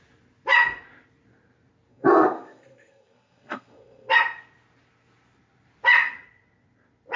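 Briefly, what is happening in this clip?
Irish Wolfhound barking.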